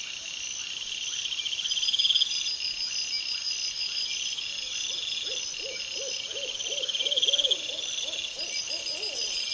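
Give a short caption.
Night outdoor ambience picked up by a trail camera: high, insect-like chirping trills repeat throughout.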